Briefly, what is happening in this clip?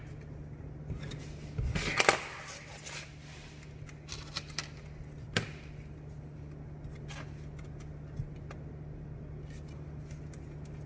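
Scattered metal clicks and clanks of a wrench on the bolts of a Garrett GT17 turbo's cast-iron turbine housing and of tools and parts on a steel bench, as the housing is unbolted and worked loose. A steady low hum runs underneath.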